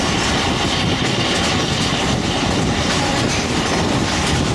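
Narrow-gauge former sugar-cane train running along the track, heard from an open-air car: a steady rumble from the wheels and cars with scattered sharp clicks.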